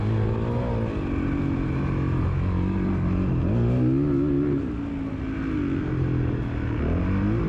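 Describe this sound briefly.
Dirt bike engine heard from on board while riding, its pitch rising and falling again and again as the throttle opens and closes through gear changes.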